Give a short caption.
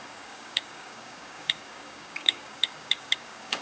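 iPhone 4 on-screen keyboard clicking as a web address is typed, one short tick per key press.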